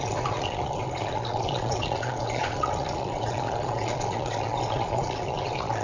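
Aquarium water circulation and aeration running: a steady trickle and bubble of water with small drip-like splashes scattered through it, over a low steady hum.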